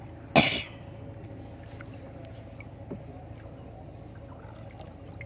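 A person coughs once, loudly, about half a second in. Around it, faint trickling and dripping of water running off a gill net as it is hauled hand over hand into a wooden boat.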